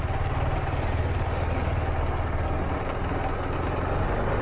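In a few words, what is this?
motorcycle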